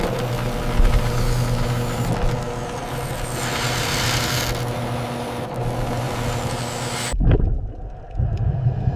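Drill bit grinding hard with a dense, steady mechanical whine and hiss, loudest about halfway through. It cuts off suddenly near the end and gives way to a low rumble of drilling underwater.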